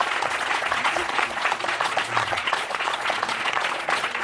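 Audience applauding: many hands clapping at once in a dense, steady patter, thanking the speaker at the end of the talk.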